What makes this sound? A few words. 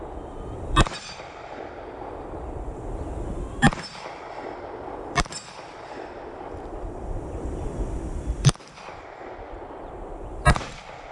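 pistol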